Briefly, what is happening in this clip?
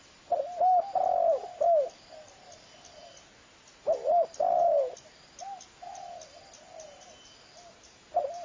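Spotted dove (tekukur) cooing.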